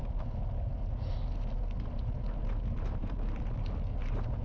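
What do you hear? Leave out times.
Bicycle riding on a gravel path: a steady low rumble of tyres and wind on the microphone, with frequent small rattles and knocks from the bike over the gravel.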